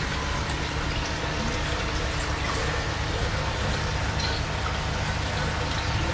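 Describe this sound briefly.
Aquarium filter running: a steady trickle of water with a low, even hum.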